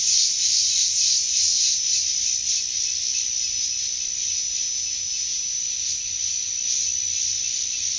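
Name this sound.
insects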